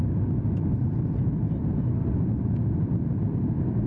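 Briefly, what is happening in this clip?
Cabin noise of a Boeing 737 MAX 8 climbing out after takeoff: its CFM LEAP-1B engines and the airflow around the fuselage, heard from a window seat over the wing as a deep, even rumble.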